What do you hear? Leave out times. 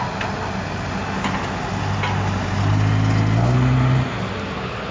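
Heavy diesel engines of a six-wheel dump truck and a Hitachi excavator running, as the truck manoeuvres into position to be loaded.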